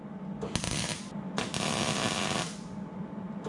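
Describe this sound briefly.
MIG welder laying welds on a steel transmission mount: a crackling hiss in a string of short bursts.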